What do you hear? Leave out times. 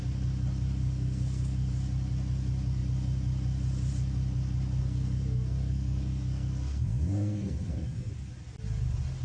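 2017 Ford Mustang's 3.7-litre V6 through an aftermarket Flowmaster exhaust, idling steadily.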